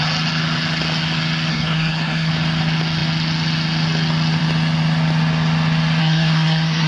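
A truck engine held at steady high revs, one even drone with no change in pitch.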